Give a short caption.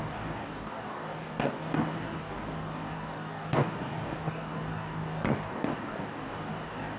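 Aerial fireworks shells going off in a display.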